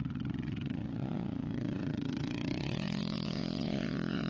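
Dirt bike engines running, with the pitch rising and falling as a rider revs over a dirt jump.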